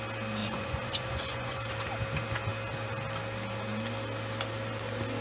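Steady low electrical hum with scattered light clicks and taps from hands working frog legs in a bowl of flour.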